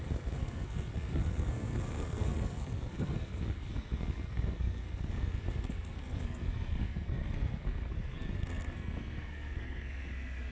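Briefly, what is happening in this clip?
Triumph Tiger 955i three-cylinder engine running on a downhill ride, mixed with heavy wind rush on a mirror-mounted microphone.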